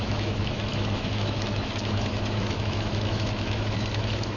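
Car cabin noise at motorway speed in heavy rain: a steady low drone of engine and tyres on the wet road, with the hiss of spray and rain on the windscreen and scattered faint ticks.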